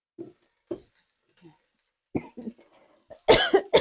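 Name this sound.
cough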